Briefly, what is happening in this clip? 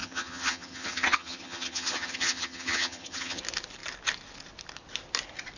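Crinkly plastic wrapping being handled and torn open to get a small figure out of its packet, in irregular crackles.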